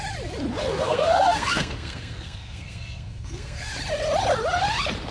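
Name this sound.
zipper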